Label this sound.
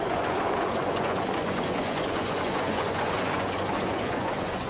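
steam train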